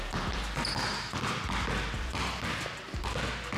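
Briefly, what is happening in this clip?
A basketball dribbled over and over on an indoor court floor, with short high sneaker squeaks as the players shuffle and cut side to side.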